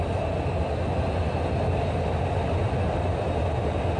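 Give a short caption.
Metro train running, heard from inside the passenger car: a steady rumble and hum of wheels and running gear.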